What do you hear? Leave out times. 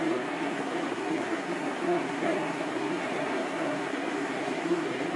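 Steady mechanical hum of kitchen equipment with a constant low drone, and a few light knocks and clatters of utensils being handled on the work surface.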